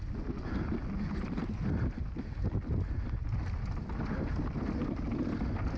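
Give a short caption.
Mountain bike descending a downhill course at speed: wind buffets the microphone over the rumble of tyres on dirt, with a constant rattle and clatter of the bike over bumps.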